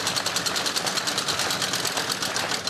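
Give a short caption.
Game-show prize wheel spinning, its metal pegs clicking rapidly against the pointer flapper in a fast, even ratchet that slows slightly as the wheel loses speed.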